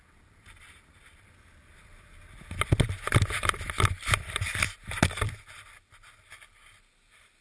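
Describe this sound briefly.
Air rushing over a body-worn action camera's microphone during a rope-jump fall and swing: a steady hiss.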